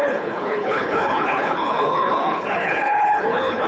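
Several voices shouting and calling over one another, rugby players and touchline spectators during a scrum and the attack that follows, with no single voice standing out.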